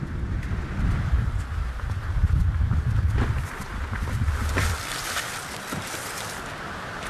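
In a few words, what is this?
wind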